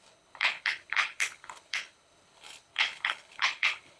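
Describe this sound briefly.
Silicone pop-it fidget toy's bubbles pressed in by fingers one after another: a run of small sharp pops in quick bursts with short pauses between them.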